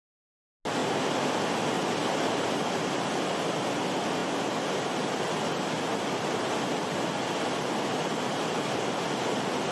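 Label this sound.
stream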